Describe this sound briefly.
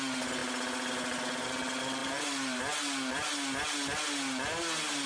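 Yamaha F1ZR two-stroke single-cylinder underbone motorcycle with an aftermarket racing exhaust, revved over and over: the engine note climbs and falls again and again, with runs of quick throttle blips and a few longer holds at steady revs. The exhaust note is likened to a Ninja.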